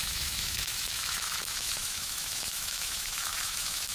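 Food sizzling in a frying pan over a campfire: a steady frying hiss with scattered small pops and crackles.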